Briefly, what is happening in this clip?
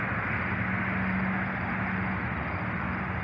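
Steady outdoor rumble of road traffic with distant Amtrak diesel locomotives approaching.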